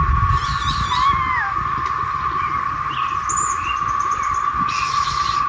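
Small birds giving scattered sharp chirps and a short gliding call, mobbing calls at a small monkey that ate their eggs. A steady high-pitched drone runs underneath.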